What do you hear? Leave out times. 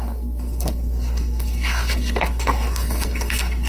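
Pages of a hardcover picture book being handled and turned: soft paper rustling with a few light clicks and taps, over a steady low hum.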